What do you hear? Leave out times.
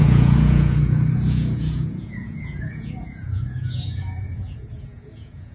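Garden birdsong.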